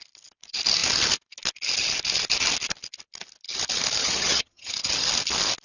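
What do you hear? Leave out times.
Handsaw cutting the corners off a clamped wooden block: rasping strokes in runs with short pauses between them.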